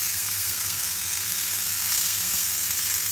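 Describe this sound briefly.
Fish pieces sizzling steadily in hot oil in a frying pan.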